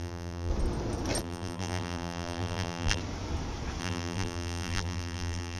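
Small metal pieces jingling and clicking, with a sharp click just after the start and another about two and a half seconds in, over a low steady rumble.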